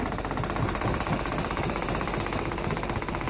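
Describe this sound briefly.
Rock crusher at work: an engine running under a dense, irregular clatter and knocking of rock being crushed.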